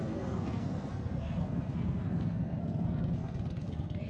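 A motorcycle engine running, its low rapid pulse steady throughout, with crowd chatter over it.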